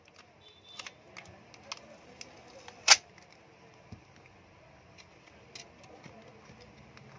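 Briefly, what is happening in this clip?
Smartphone battery being pried and peeled off its adhesive by hand and plastic tool: scattered clicks and crackles.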